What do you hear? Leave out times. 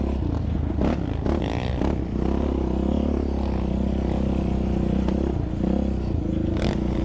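Yamaha Raptor 700R sport quad's single-cylinder engine under way, revving up and down with the throttle, its pitch swinging repeatedly. Knocks and wind buffets on the mounted camera break in throughout.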